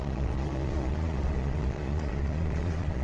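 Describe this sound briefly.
Diesel engine of a Scania truck running as it pulls away, towing a trailer loaded with a folded funfair ride.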